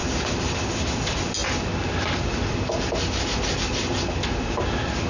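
Cloth rubbing back and forth over the frets of a Gibson SGJ electric guitar, buffing off fret polish. A few light ticks sound along the way.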